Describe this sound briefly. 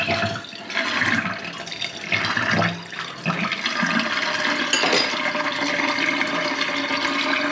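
Water running and rushing steadily in a stainless-steel kitchen sink.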